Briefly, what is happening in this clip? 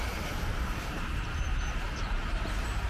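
Low, uneven outdoor rumble in a city park ringed by office towers.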